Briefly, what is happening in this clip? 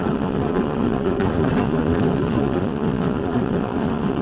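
Rail vehicle's engine running steadily as it rolls slowly along yard track.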